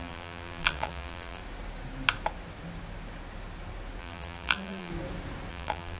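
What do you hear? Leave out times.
Computer mouse clicking: about a dozen sharp, irregular clicks, several in quick pairs, over a steady low hum.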